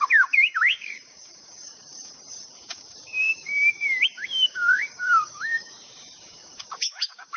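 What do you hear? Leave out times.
White-rumped shama singing.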